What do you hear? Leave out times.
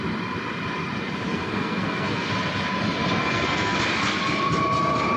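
Newag Impuls electric multiple unit passing close by at speed: steady rumble of wheels on rail with a steady electric whine from its traction equipment.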